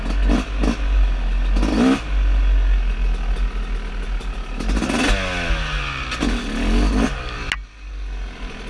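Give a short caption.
2017 Yamaha YZ250's two-stroke single-cylinder engine being ridden hard, the revs rising and falling over and over as the throttle is opened and rolled off.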